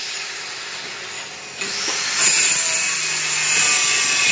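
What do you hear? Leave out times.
Maktec handheld circular saw running and cutting a series of crosscut kerfs into a thick hardwood beam. The sound breaks off sharply and comes back several times between cuts.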